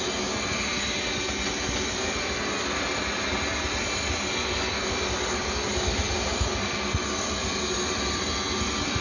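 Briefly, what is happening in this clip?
Robot vacuum cleaner running steadily as it drives and cleans, with a few brief knocks.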